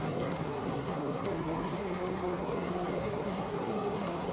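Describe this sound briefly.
Claas Lexion 8800 combine harvester running steadily while harvesting corn, heard from beside its rubber track: a loud, even machine din with no change.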